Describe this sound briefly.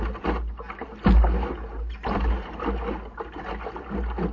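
Water splashing and slapping against the hull of a small sailing dinghy under way on choppy water, with irregular knocks from the hull and rigging over a steady low rumble.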